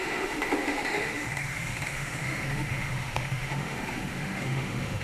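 Hornby OO gauge L&Y Pug model locomotive running on its track: the small motor and gears whir steadily as the wheels roll along the rails. There is a single click about three and a half seconds in.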